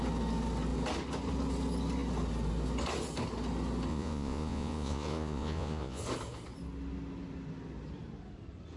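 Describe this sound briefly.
Automated side-loader garbage truck's diesel engine revving up and down to drive its hydraulic arm as it lifts and empties wheeled carts. Repeated sharp knocks and clanks come as the carts are slammed against the hopper and set back down.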